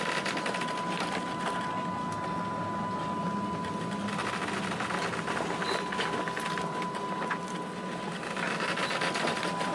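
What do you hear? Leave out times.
Ship's bridge ambience in heavy seas: a steady machinery hum with a thin high-pitched tone held throughout, and continual light rattling and ticking from the bridge fittings.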